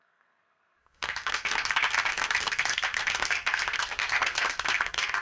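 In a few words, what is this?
applause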